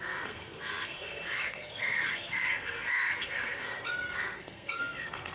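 Crows cawing: a run of short repeated caws, loudest about two to three seconds in, then two longer drawn-out caws near the end.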